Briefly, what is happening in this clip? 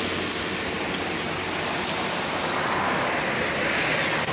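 Steady background road-traffic noise that swells gently now and then as vehicles pass.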